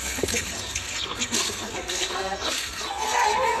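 Chickens clucking faintly, with a longer call near the end and a few light scuffs.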